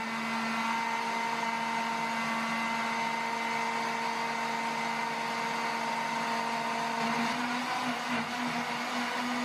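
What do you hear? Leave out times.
Countertop electric blender motor running, puréeing apple chunks into juice.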